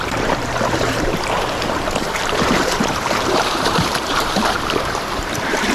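Shallow creek riffle running, with irregular splashing of water around wading legs and a landing net dipped to scoop a hooked steelhead.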